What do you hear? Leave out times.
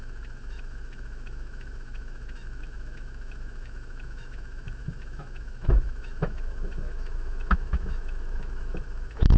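Car engine idling steadily, broken by several sharp thumps and knocks.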